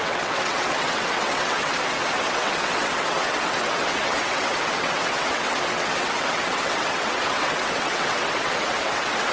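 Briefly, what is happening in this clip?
X'Air microlight's engine and propeller running steadily on a ground run, heard as an even rush of noise. It is a static RPM check after a propeller pitch adjustment, in which the owner finds the engine short of power at only about 5900 rpm.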